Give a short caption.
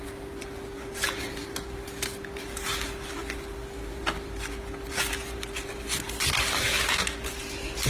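Cardstock paper petals rustling and crinkling as a hand presses them down onto a layered paper flower, in short irregular rustles, with a faint steady hum underneath.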